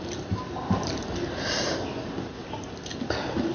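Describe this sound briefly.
Fingers squishing and mixing rice with chicken curry gravy on a plate, with chewing.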